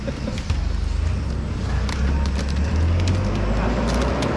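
Stacked plastic baskets clacking and knocking as they are pulled apart and set down, a series of sharp separate knocks, over a steady low engine rumble from vehicles.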